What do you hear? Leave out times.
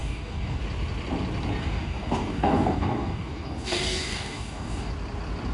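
Mercedes-Benz OH 1526 coach's diesel engine running as the bus drives slowly up a steel ferry ramp.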